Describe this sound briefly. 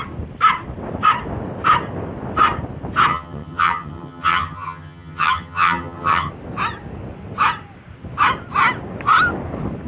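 A puppy yapping at a larger dog.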